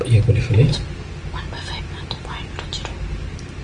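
A man's voice speaks briefly and quietly, then goes into soft muttering under his breath, with a few faint light ticks.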